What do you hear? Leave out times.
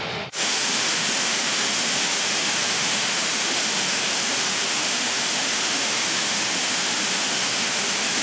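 Steady rushing of a flood-swollen river.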